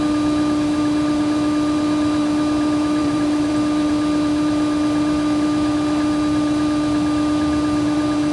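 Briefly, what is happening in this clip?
Steady hum at one fixed pitch with fainter higher overtones, over a constant hiss; unchanging throughout.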